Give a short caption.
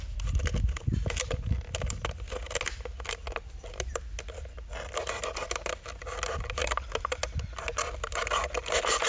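A large knife blade sawing and scraping through a thin plastic drink bottle in short rasping strokes, in clusters with brief pauses.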